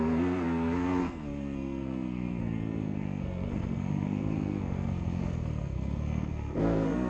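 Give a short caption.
Dirt bike engine being ridden hard, revving up and down again and again as the throttle opens and closes, its pitch climbing and dropping with each rev.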